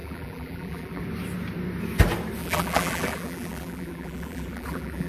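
A single sharp knock a little under halfway through, followed by a few fainter knocks and rustles, over a steady low hum.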